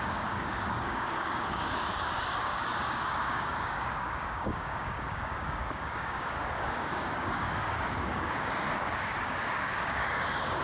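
Steady roar of a Boeing 737 airliner's jet engines on low final approach, blended with road traffic noise. A single sharp click comes a little before halfway through.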